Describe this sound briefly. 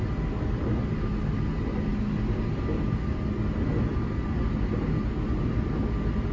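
Electric commuter train running steadily on the track, heard from inside the driver's cab: a continuous, even rumble of wheels and running gear, with faint steady high tones over it.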